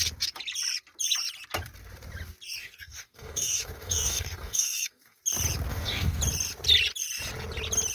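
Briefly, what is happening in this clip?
A flock of budgerigars chattering: a dense, continuous run of rapid high chirps and warbles, with a low rumble now and then.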